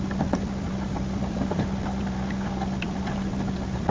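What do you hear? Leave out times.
Wooden spatula scraping and tapping around a small saucepan of sweet bean paste on a portable gas stove, over a steady low hum.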